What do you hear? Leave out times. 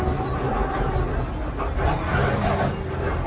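Heavy truck traffic: the low, steady rumble of truck engines close alongside.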